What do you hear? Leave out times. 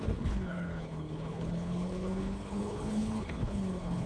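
Turbocharged Honda Civic four-cylinder at full throttle under boost, heard from inside the cabin.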